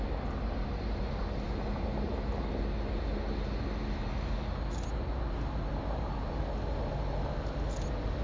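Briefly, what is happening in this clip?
Union Pacific steam special, hauled by Big Boy 4014 and 844, rolling past with a steady rumble and the clickety-clack of its wheels over rail joints.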